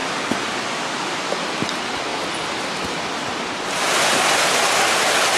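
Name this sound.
river water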